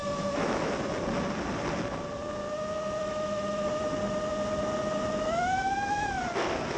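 The brushless motors of a Nazgul Evoque F5 freestyle FPV quadcopter whine at a steady pitch, heard from the onboard camera. Near the end the whine rises for about a second as the motors speed up, then drops away with a rush of wind noise.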